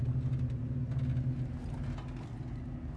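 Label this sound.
vehicle engine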